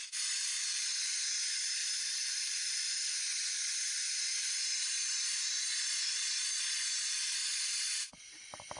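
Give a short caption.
A brazing torch flame hissing steadily as it heats the copper suction-line joint on a heat-pump compressor.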